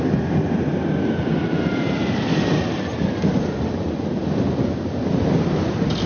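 Citroën 2CV's air-cooled flat-twin engine running as the car drives up and comes to a stop, over a steady low rumble of traffic. A sharp click near the end.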